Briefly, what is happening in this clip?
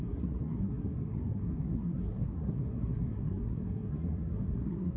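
Steady low rumble heard inside an airliner cabin as the plane taxis on the ground: engine noise and rolling noise coming through the fuselage, with no rise or change.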